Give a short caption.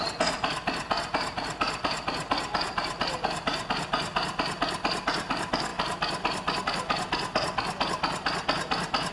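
Bruneau 12 hp stationary engine running, a rapid, even clatter of metallic knocks with now and then a louder one.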